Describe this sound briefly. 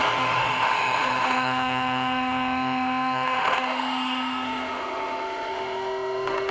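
Titan ZG20 20 cc two-stroke petrol engine and propeller of a large radio-controlled Piper J3 Cub model in flight, a steady buzzing engine note. It eases down in pitch and fades as the plane moves away.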